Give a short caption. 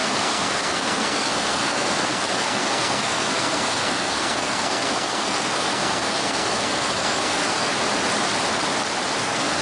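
Shallow river rushing over rocks in white-water rapids: a steady, loud roar of running water.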